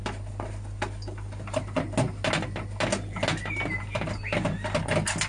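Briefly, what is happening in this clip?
Screwdriver working screws out of the plastic casing of a handheld Vax vacuum cleaner: scattered clicks, scrapes and knocks of the tool and the plastic housing on a glass tabletop.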